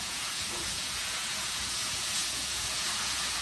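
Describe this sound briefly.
A faint, steady hiss.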